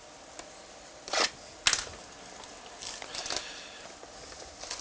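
Plastic shrink-wrap being torn open and pulled off a sealed cardboard box of trading cards: short crinkles and rips, with one sharp snap a little over one and a half seconds in.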